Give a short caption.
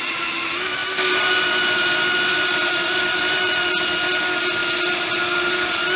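Brushless motors and propellers of a 135 mm FPV quadcopter whining, heard through its onboard camera.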